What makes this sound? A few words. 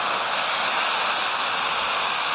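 torch flame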